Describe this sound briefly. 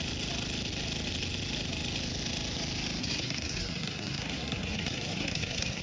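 An engine running steadily at one constant speed, loud and close, with no revving.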